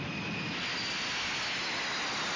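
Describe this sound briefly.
Turbofan engines of a large jet transport running close by, a loud jet noise with a high whine that falls in pitch as the aircraft goes past.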